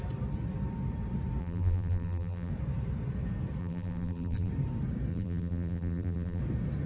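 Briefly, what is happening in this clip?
Steady low rumble of the air-conditioning in an Airbus A320neo cabin parked at the gate.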